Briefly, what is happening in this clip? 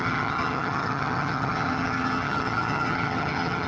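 TGB quad's engine running under way at a steady cruising speed. The pitch drops as the rider eases off.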